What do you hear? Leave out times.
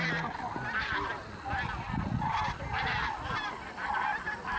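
Flocks of common cranes (Grus grus) calling in flight overhead as they fly in to roost: a dense, continuous chorus of many overlapping trumpeting calls.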